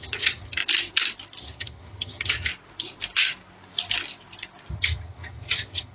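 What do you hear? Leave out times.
Handling noise as an air cartridge is pushed and worked into a bicycle dropper post.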